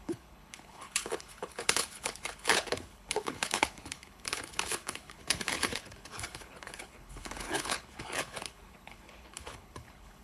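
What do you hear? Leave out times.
Inflated latex modelling balloons being twisted and pressed together by hand.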